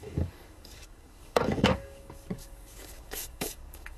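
A clamp being taken off and chipboard boards and a book being handled on a laminate workbench: light knocks at first, two louder wooden knocks about one and a half seconds in with a faint ring after them, then two sharp clicks near the end.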